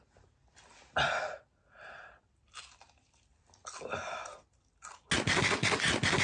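Close-up chewing and crunching of a fried hot-chicken slider: a few separate chewing sounds, then in the last two seconds a loud, rapid crackling run of about eight crackles a second.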